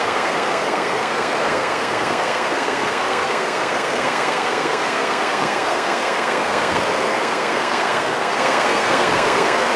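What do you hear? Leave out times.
Glacial meltwater river running fast: a steady noise of rushing water.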